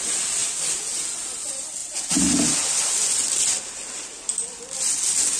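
Thin plastic grocery bags rustling and crinkling as they are handled and opened, with a short dull thump about two seconds in.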